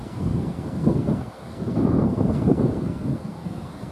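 Wind buffeting the microphone in gusts: a low rushing noise that swells about a second in and again, more strongly, in the middle.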